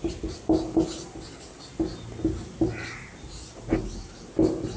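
Marker pen writing on a whiteboard: quiet, short separate strokes, about two or three a second, as words are written out.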